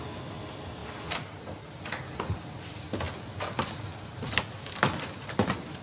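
Footsteps and small handling knocks: a string of irregular sharp clicks and taps, roughly one or two a second, as a person moves through the organ loft.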